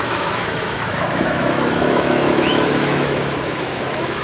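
Steady outdoor background noise, with a low motor-like hum coming in about a second in and holding steady.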